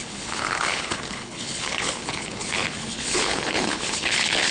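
Thin disposable plastic glove being pulled and stretched onto a hand, crinkling and rustling, louder near the end.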